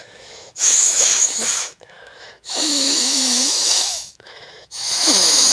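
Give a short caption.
A young man laughing hard in wheezy, breathless fits.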